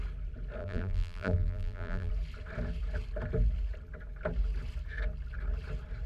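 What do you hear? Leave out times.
Water rushing and splashing irregularly along the hull of a Mellonseed skiff under sail, with wind buffeting the microphone as a low rumble.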